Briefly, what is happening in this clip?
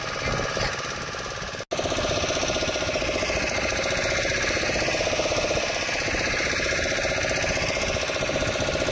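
A boat engine running steadily with a rapid knocking beat, heard from on board the moving boat.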